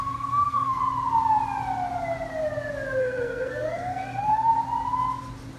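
A child's voice holding one long, high-pitched, siren-like cry for about five and a half seconds, sliding slowly down in pitch and then back up before stopping.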